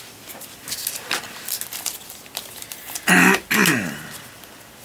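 A man clears his throat once, about three seconds in, the loudest sound here. Around it, a few faint clicks and slides of glossy trading cards being flipped through a stack in the hands.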